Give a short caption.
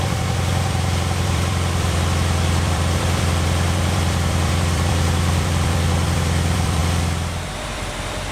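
A 2016 Audi RS7's twin-turbo V8 through its factory exhaust in Comfort mode.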